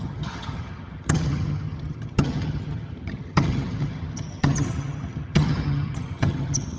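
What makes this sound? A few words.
basketball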